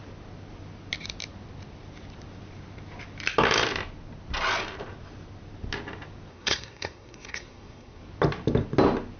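Allen keys and small metal parts clinking and clattering on a wooden tabletop as a Hi-Capa airsoft pistol is taken apart for maintenance. A string of light clicks with a few louder clatters, the loudest a little past halfway and near the end.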